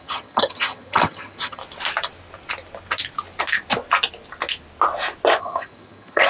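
Close-miked chewing of chewy yakgwa (Korean honey cookie) with ice cream: irregular wet mouth clicks and smacks, several a second.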